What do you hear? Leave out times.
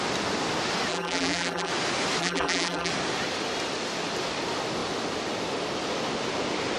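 Ocean surf breaking and washing up a sandy beach: a steady rushing noise that swells and eases with the waves.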